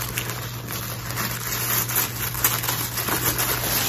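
Paper packaging crinkling and rustling in a run of small irregular clicks as hands open and reach into a packed subscription box.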